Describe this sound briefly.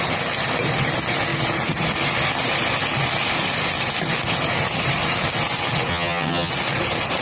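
Raw chicken pieces sizzling and frying in a nonstick pan with diced potatoes and onions, stirred with a wooden spatula. The sizzle is a steady hiss.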